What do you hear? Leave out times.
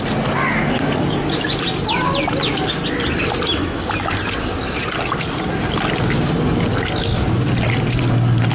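Birds chirping and calling in short calls throughout, with water splashed by hand from a small plastic mug onto garden plants.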